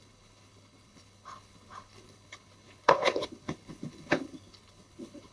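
Kitchen dishes and utensils clattering: a few faint ticks, then, a little past halfway, a quick run of sharp knocks and clinks that starts loudest and trails off.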